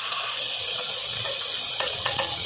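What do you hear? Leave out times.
Marinated chicken pieces sizzling in hot oil in a clay cooking pot.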